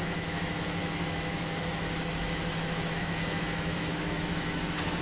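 Mitsubishi freight elevator car running in its shaft, a steady machine hum. A couple of clicks and a brief falling tone come about five seconds in, as the car reaches a landing.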